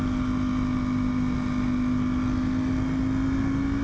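Sport motorcycle engine running at a steady highway cruise, its note holding nearly constant and rising slightly in pitch, under heavy low wind and road noise.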